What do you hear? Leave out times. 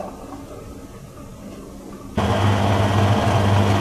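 Beko WM74155LS washing machine moving from tumbling into a spin.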